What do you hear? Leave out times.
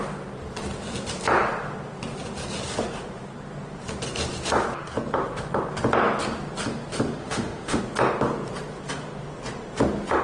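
Kitchen knife chopping on a wooden cutting board: first a run of rapid chops dicing garlic.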